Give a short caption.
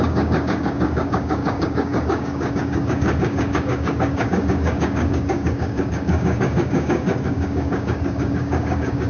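Kobelco excavator running with a crusher bucket grinding stone, a fast, steady clatter of rock being crushed and falling out as gravel, over the excavator's diesel engine.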